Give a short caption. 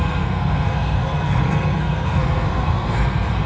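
Dubai Metro train running steadily along an elevated track, heard from inside the car: a constant low rumble of rolling wheels with a few faint steady tones above it.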